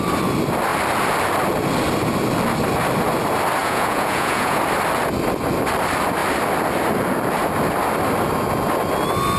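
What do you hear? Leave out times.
Electric motor and propeller of a Skywalker 1900 FPV plane heard from the onboard camera: a steady whine over heavy wind rush.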